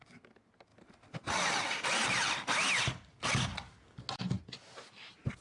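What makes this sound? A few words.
drill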